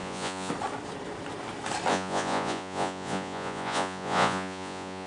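Scattered light plastic clicks, taps and rustling as a vacuum brush roll with a new drive belt is handled and pushed into its slot in the plastic base of an upright vacuum cleaner.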